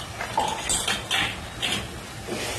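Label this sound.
stirring food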